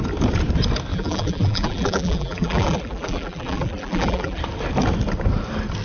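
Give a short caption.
Mountain bike ridden over a rough off-road cross-country course, close to the microphone: a continuous low rumble with frequent rattles and knocks.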